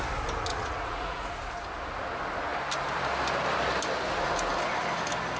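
Steady low rumble and hiss of a vehicle in the background, with a few faint light clicks.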